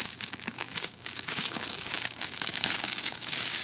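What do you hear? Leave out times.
Plastic shrink-wrap being peeled off a Blu-ray case and crumpled by hand.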